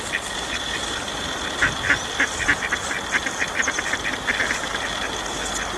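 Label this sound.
duck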